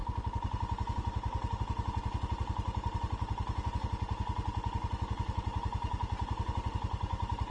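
A motorcycle engine idling, an even, rapid thumping at about ten beats a second, with a faint steady whine over it.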